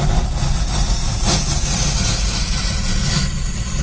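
Y-shaped vegetable peeler shaving a strip down the side of a packed kinetic sand tower: a continuous hissing scrape, a little stronger about one and a half seconds in.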